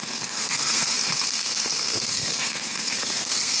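Meat sizzling on a charcoal grill, a steady hiss.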